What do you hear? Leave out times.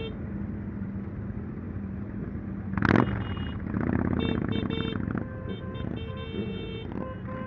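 Many motorcycles riding together in a mass ride, engines running with revs rising and falling now and then, and occasional horn toots.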